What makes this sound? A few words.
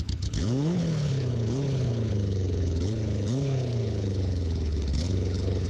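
motorcycle engine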